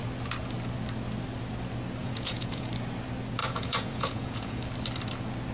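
Small screwdriver working the heatsink retaining screws on the back of a graphics card: a few light clicks of the tip in the screw heads, most of them around the middle, over a steady low hum.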